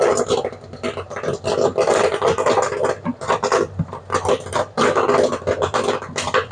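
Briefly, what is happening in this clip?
Caramel popcorn machine running: its 12-volt stirrer motor hums steadily while the popcorn rattles and scrapes in the pan in a dense run of short clicks.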